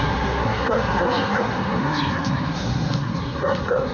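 Miniature pinscher giving short, high yips: a few quick ones about a second in and two more near the end.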